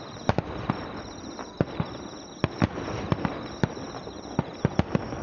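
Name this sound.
fireworks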